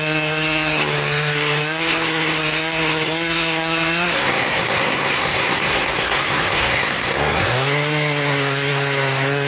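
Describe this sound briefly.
Stihl chainsaw mounted in a chainsaw mill, sawing a slab from an oak stump. After a quieter opening.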